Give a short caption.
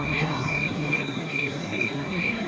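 Chorus of frogs and insects calling.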